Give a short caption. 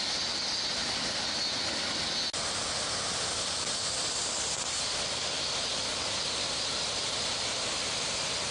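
Steady rushing outdoor background noise.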